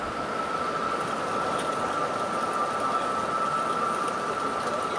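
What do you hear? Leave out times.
The lift-hill drive of a Mack water coaster running with a steady whine.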